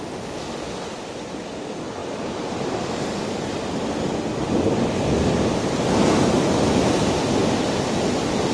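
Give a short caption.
Rough sea waves breaking and foaming over shoreline rocks.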